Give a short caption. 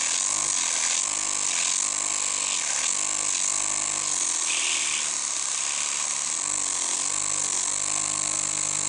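Vacuum cleaner running with its hose drawing air through a Lego butterfly vacuum engine, which clatters as it turns.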